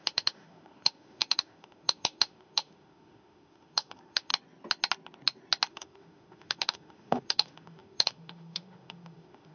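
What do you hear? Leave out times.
Wooden mallet tapping the handle of a wood-carving chisel as it cuts into a small carved wooden figure: runs of sharp, quick taps with short pauses between them.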